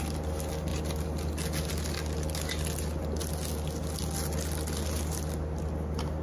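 Plastic bag crinkling and faint clicks as a bundle of metal broom-handle tubes is handled in its wrapping, over a steady low hum.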